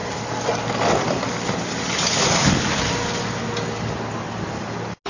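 A concrete wall section of a building toppling under a long-reach demolition excavator and crashing onto the rubble pile, a loud rush of falling concrete and debris peaking about two seconds in, over the steady hum of the excavator's engine. The sound cuts off abruptly near the end.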